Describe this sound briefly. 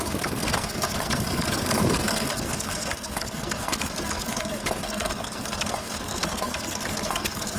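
Vintage stationary engine running steadily with a rapid, regular beat.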